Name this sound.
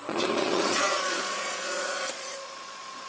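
power tools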